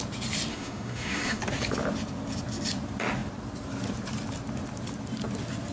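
Paper and cardstock being handled and slid on a wooden table as a paper panel is laid onto a card: soft, faint rustling with small clicks, and one sharper tap about two and a half seconds in.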